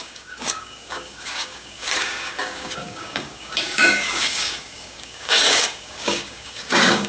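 A MIG welding gun and gloved hands knocking and scraping against a steel tube frame: a run of irregular clanks and scrapes, some ringing briefly, the loudest a little past six and a half seconds in.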